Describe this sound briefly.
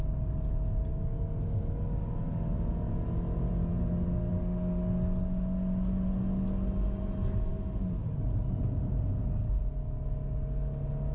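The 1.5-litre naturally aspirated petrol engine of a GAC GS3 pulling under load uphill, its pitch rising steadily.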